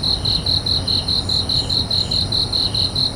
埔里鎮桃米里水上巷3-3, Taiwan - Insects sounds
Insects sounds
Zoom H2n Spatial audio